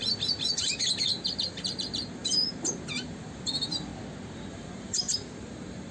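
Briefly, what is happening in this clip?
Male red siskin (Spinus cucullatus) singing.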